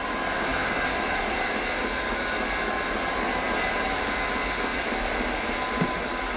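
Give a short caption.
AirCraft PowerGlide cordless hard floor cleaner running steadily, its twin motor-driven microfibre pads spinning as it is pushed over the floor tiles.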